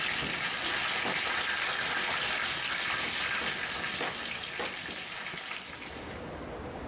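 Food sizzling as it fries in a pan on a stovetop, with scattered light knocks of a utensil against the pan; the sizzle eases off near the end.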